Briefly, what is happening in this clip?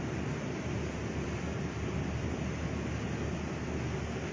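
Fast ferry's engines droning steadily at speed, mixed with the rush of the churning wake and the air on deck.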